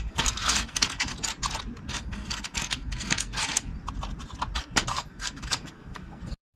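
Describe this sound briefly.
Plastic keycaps being pressed back onto a Corsair K95 RGB Platinum mechanical keyboard's switches and handled on the bench.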